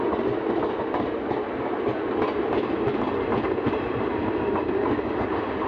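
Loud, steady rail noise of two trains running side by side on parallel tracks, heard from the open doorway of a DMU coach. Steel wheels clatter over the rails with scattered sharp clicks as the Jammu Tawi–Sambalpur Express coaches pass close alongside.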